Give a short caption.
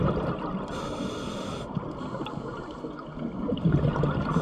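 Scuba diver breathing through a regulator underwater.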